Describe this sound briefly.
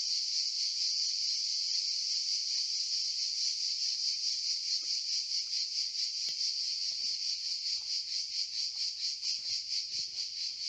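A loud, high-pitched chorus of insects chirring without a break.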